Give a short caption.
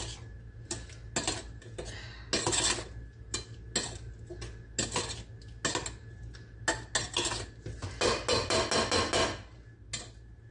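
Spoon stirring berries in a small stainless steel saucepan, clinking and scraping against the pan in irregular strokes.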